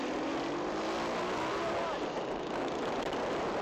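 Small motorcycle engine speeding up, its pitch rising steadily over the first two seconds, under loud wind rush on the microphone of a moving motorcycle.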